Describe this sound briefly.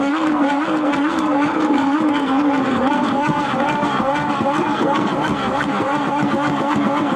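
Lamborghini Huracán V10 and Ferrari 458 Italia V8 being revved hard while stationary.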